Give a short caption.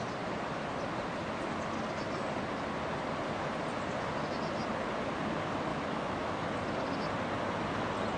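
Steady rushing noise of the Jizera river in flood, growing slowly louder.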